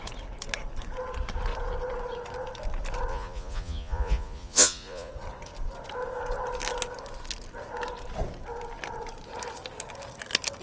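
Dog chewing and crunching raw food: irregular wet smacks and clicks of the jaws, with one sharper click about four and a half seconds in. A faint hum comes and goes in the background.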